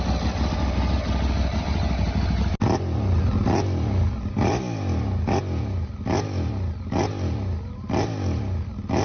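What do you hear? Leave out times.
Ducati 848 Evo L-twin engine running steadily just after start-up, with engine flush in its oil.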